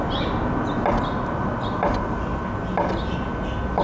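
A knife slicing rolled egg-noodle dough, its blade knocking on a wooden butcher-block board with each cut: five sharp knocks, about one a second.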